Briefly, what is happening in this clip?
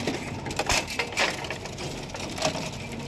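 Half-scale bowling pinsetter cycling.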